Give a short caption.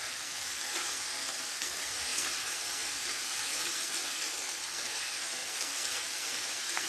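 Chopped vegetables sizzling steadily as they fry in hot oil in a steel wok, with a few light taps of stirring.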